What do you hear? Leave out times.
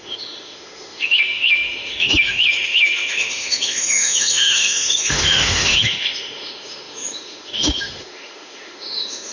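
Birds chirping and twittering.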